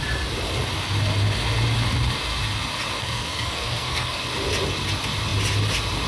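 Oil sizzling faintly around a breadcrumb-coated green-pea kebab shallow-frying in a flat pan, with a few small crackles past the middle.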